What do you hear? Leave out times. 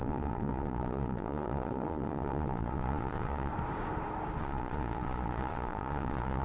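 Wind rushing over the microphone with a motorcycle engine running at road speed and a steady whine.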